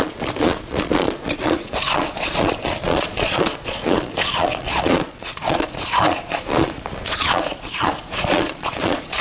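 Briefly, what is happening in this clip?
A person biting and chewing a block of packed crushed ice close to the microphone.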